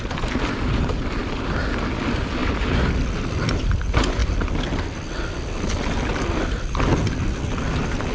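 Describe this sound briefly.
Mountain bike ridden along a dirt trail: continuous tyre and rolling noise with heavy low rumble, and frequent clicks and knocks from the bike rattling over bumps.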